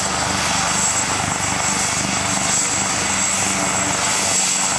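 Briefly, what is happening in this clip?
AgustaWestland AW139 twin-turbine helicopter on the ground with its rotors turning.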